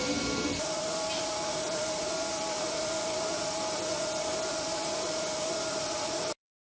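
CNC machining centre milling an engine cylinder head with a small end mill: a steady hiss with a steady whine from the spindle and cutter, which shifts to a new pitch about half a second in. The sound cuts off abruptly near the end.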